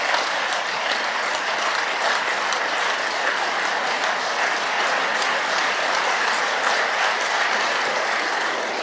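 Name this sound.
applause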